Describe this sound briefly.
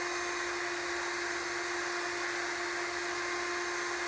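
Shop vac running steadily as it sucks up sawdust through a Dust Deputy cyclone separator tilted at about 45 degrees.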